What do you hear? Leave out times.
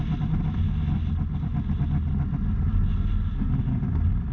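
Motorcycle engine running at road speed, heard from a bike-mounted camera with wind noise on the microphone.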